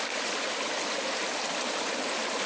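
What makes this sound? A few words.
running water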